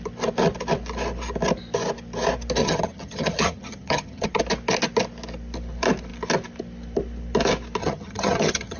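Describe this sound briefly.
A white plastic scraper scraping and scooping soft frost buildup off the inside walls and floor of a freezer, in irregular scraping strokes.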